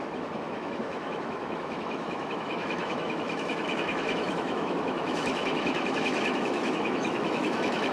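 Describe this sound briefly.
Class 52 'Western' diesel-hydraulic locomotive hauling a train in.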